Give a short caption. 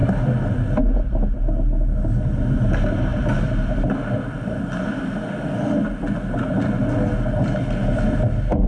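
Ice hockey game heard from the goal end of an indoor rink: a steady low rumble with a few faint knocks of sticks, skates or puck on the ice.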